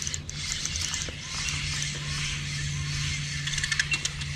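Spinning reel being cranked to retrieve a small hooked bass: a soft, steady mechanical winding with light ticks toward the end.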